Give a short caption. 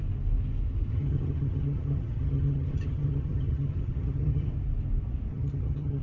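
Passenger train running at speed, heard from inside the carriage: a steady low rumble of wheels on rails, with occasional sharp clicks and rattles from the car.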